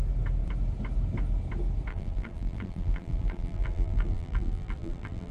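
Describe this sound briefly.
Heavy truck's engine and road rumble inside the cab at low speed on a snowy road.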